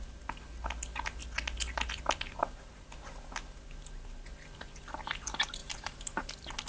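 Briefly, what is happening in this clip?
A cat chewing and licking raw meat.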